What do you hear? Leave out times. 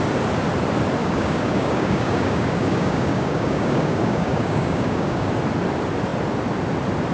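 Ocean surf: waves breaking and whitewater washing in, a continuous rush of water that swells a little now and then as a wave breaks.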